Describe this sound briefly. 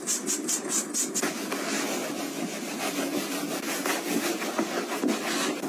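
Rubbing by hand on a surface.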